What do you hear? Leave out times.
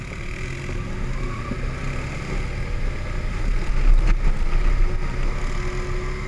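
ATV engine running while being ridden along a snowy trail.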